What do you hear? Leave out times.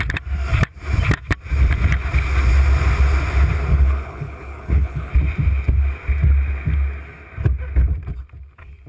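Canoe hull sliding over snow down a hill.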